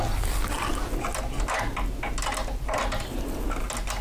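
Scattered light clicks and taps with a soft rustle, coming at irregular moments: a hooped towel being handled and settled on an embroidery machine's hoop frame.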